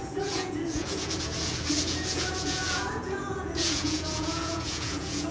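An unglazed clay wash basin being sanded by hand: quick scratchy rubbing strokes, about three a second, with a brief pause about three seconds in.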